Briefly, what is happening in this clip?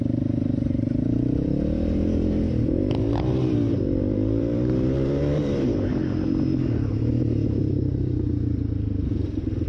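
Yamaha Raptor 700 ATV's single-cylinder four-stroke engine running as it rides.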